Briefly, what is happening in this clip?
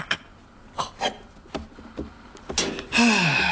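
A series of light, sharp taps spaced unevenly.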